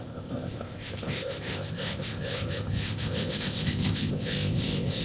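A hand rubbing a vinyl sticker down onto a car's rear window glass through its transfer tape, a dry rasping rub in quick repeated strokes that grows louder after the first second or so.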